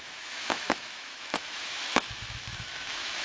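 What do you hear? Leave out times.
Fireworks display: shells going off with many sharp bangs at irregular intervals, several close together in places, over a steady crackle of burning stars.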